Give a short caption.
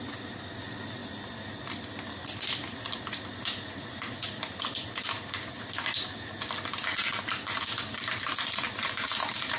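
Mustard seeds popping in hot oil in a cast-iron kadai.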